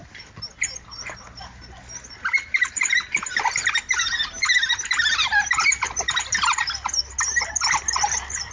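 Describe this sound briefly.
A pack of African wild dogs at a kill, giving many short, high-pitched twittering calls that overlap one another.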